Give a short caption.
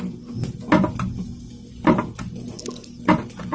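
Steel pry bar knocking and scraping against the gears inside an oil expeller head as they are levered out.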